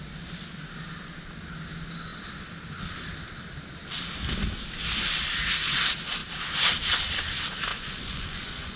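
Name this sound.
rustling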